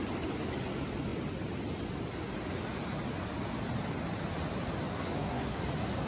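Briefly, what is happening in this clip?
Swollen mountain creek in flood, muddy brown water rushing over and around boulders in a loud, steady rush.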